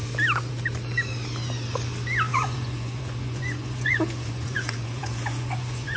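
Very young Pomeranian puppies whimpering: about a dozen short, high-pitched squeaks scattered through, the loudest right at the start, over a steady low hum.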